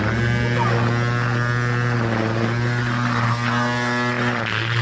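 Electric grass trimmer running with a steady buzzing hum. The pitch shifts slightly about four and a half seconds in.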